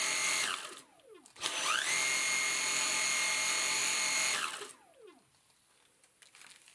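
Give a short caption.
Dyson V7 Motorhead cordless stick vacuum switched on and off in repeated short runs. Each run is a high whine that rises in pitch as the motor spins up, holds steady, and falls away as it winds down. A few brief blips come first.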